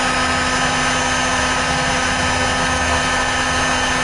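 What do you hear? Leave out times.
Electric heat gun blowing steadily, warming the brittle plastic solenoid connectors of a transmission valve-body harness to soften them.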